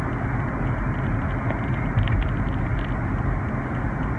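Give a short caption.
Steady low rumble of a car's road and engine noise heard from inside the cabin while driving at speed.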